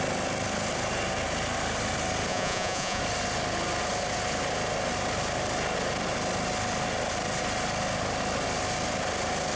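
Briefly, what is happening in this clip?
Airbus H135 P3 helicopter running on the ground with its main rotor turning, its twin Pratt & Whitney PW206B3 turboshaft engines giving a steady whine over the rotor noise.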